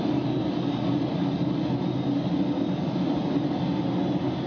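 Rome Metro Line C train running at speed through a tunnel, heard from inside the car as a steady, loud rumble of wheels on rails and running gear.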